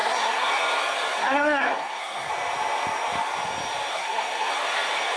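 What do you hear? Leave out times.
Hair dryer running steadily on its low setting, blowing air over wet pour paint.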